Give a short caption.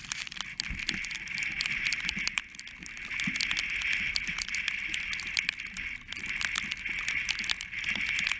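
Strong wind across a sailing yacht's deck in heavy weather: a steady high whistle over a low buffeting rumble. Dense irregular crackling and flapping come from the loose, half-lowered sail and from spray.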